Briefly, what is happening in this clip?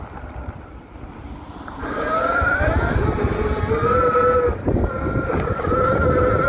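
SYL-08 V3 electric mountainboard under way: steady rumble of its wheels on the ground with wind on the microphone and a faint whine from the electric motors.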